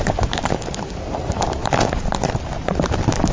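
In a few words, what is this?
shaving cream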